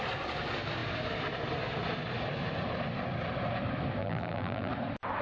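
Jet engines of Blue Angels F/A-18 Hornets flying over, a steady loud roar. The sound drops out for an instant a little before five seconds in, at a cut, and the roar resumes.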